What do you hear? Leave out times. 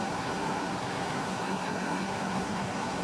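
Steady, even drone of machinery running on an airfield, unchanging throughout, with faint voices under it.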